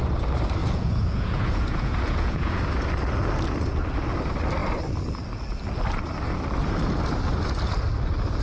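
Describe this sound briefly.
Wind rushing over a helmet-mounted camera microphone and tyre noise on a dirt trail as a hardtail mountain bike descends at speed, a loud, steady rush with a few brief lulls.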